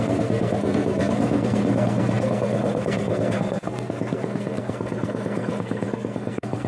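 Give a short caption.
Tractor diesel engine running with a steady, fast putter.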